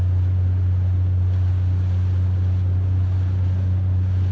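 A boat's motor running at a steady low hum, with water noise; it cuts in abruptly just after the start.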